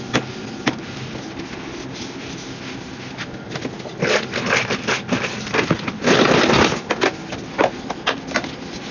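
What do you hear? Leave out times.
Spin mop being worked on a wet floor and in a bucket of sudsy water: scattered clicks and knocks from the plastic mop head and handle.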